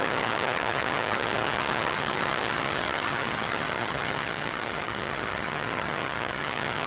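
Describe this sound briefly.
Calm sea at very low tide: small waves breaking gently along the distant water's edge.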